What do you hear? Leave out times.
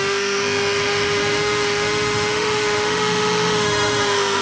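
440-cubic-inch small-block V8 of a 4x4 pulling truck held at high revs under full load while pulling a weight-transfer sled. The pitch climbs slowly.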